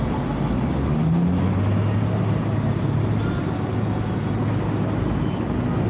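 Low, steady motor-vehicle rumble, with a steady engine hum coming in about a second in and holding.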